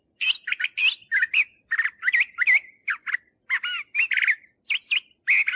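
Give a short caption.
Brown thrasher singing.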